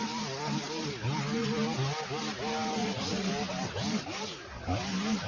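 Line trimmer running and cutting grass, its pitch wavering up and down as the spinning line meets the grass, with a brief dip about four and a half seconds in.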